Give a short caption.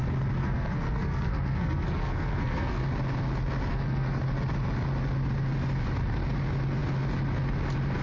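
Ford Mustang cruising at motorway speed, heard inside the cabin: steady engine drone over road and tyre noise.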